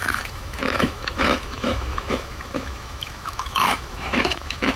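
A person biting into and chewing crunchy food: a series of short, irregular crunches, the loudest about three and a half seconds in.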